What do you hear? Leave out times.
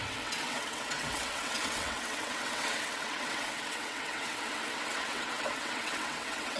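Chicken pieces, livers and gizzards sizzling steadily as they are stir-fried in hot oil and caramelized sugar in a nonstick pot, with a few light clicks of chopsticks against the pot.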